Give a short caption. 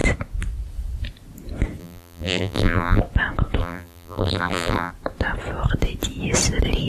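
Close, soft whispering in French, phrase by phrase with short pauses between: a whispered reading aloud.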